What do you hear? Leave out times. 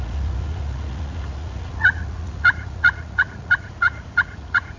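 Turkey yelping.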